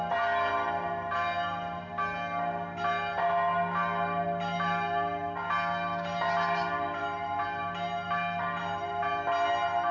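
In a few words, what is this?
church bell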